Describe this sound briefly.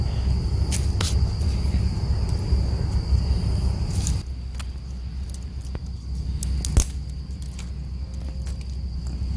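A steady, high-pitched insect drone, with a low rumble underneath and a few sharp clicks.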